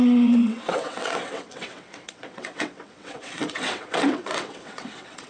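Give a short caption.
Scissors snipping the plastic ties that hold a toy to its cardboard box insert, with the cardboard being handled: irregular sharp snips and clicks with rustling in between.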